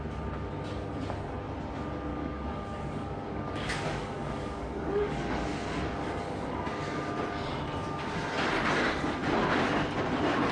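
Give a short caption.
Ganz-MÁVAG diesel multiple unit running, heard inside the passenger car: a steady engine and running-gear drone with several held tones.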